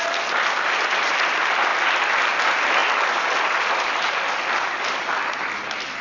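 Audience applause, coming up quickly, holding, then dying away over the last couple of seconds.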